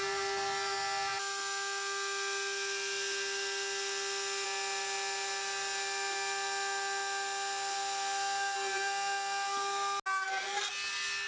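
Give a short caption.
Handheld cordless rotary tool running at high speed as it cuts through the plastic of a truck's centre console.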